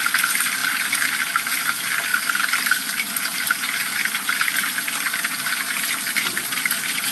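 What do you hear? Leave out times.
Dorado fish deep-frying in a pan of hot oil: a steady, loud sizzle with dense crackling spatters.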